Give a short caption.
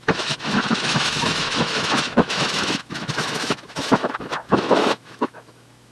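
Drywall pole sander rasping back and forth over dried joint compound in quick, uneven strokes.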